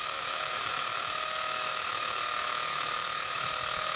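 Corded electric drill boring steadily into a concrete wall, running without a break with a constant high whine over the grinding of the bit in the masonry.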